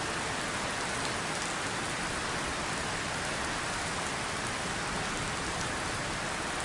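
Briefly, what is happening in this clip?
Steady rain falling in an even hiss.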